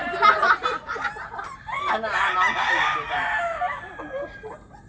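Rooster crowing: one long crow near the start and another, longer crow about two seconds in.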